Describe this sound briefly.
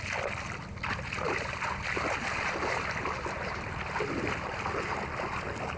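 Water splashing and sloshing in irregular surges, over a low steady hum.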